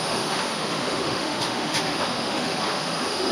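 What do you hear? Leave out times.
A Stadler Tango low-floor tram passing close by at low speed.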